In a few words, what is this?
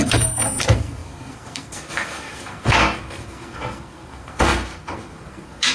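drill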